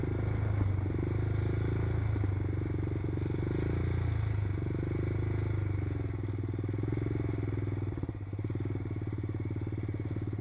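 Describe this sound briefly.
Off-road motorcycle engine running while riding a grassy trail, its pitch rising and falling with the throttle.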